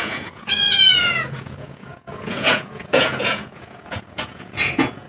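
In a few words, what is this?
kitten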